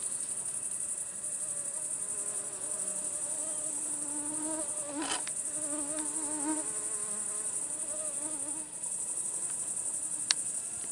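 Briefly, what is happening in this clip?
Steady, high-pitched chorus of crickets, with a few faint short clicks and distant calls behind it.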